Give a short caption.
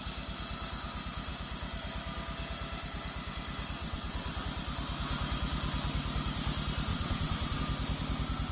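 Sawmill band saw running steadily as its blade cuts through albasia (sengon) logs, with the machine's constant drone and the hiss of the cut.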